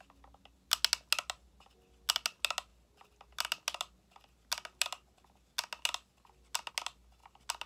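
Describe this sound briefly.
Hand-cranked manual coffee grinder being turned.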